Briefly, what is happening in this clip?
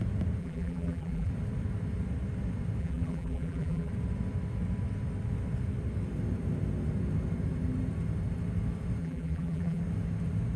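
Steady cabin noise inside a Boeing 787-8 Dreamliner on descent: a low rumble of engines and airflow heard at a window seat.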